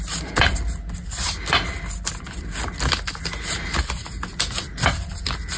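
Ink sponge dabbed and rubbed along the edge of a sheet of paper lying on glass, a soft scratchy rustle broken by a few sharp taps, the loudest about one and a half seconds in.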